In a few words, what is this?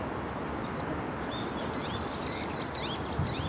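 songbird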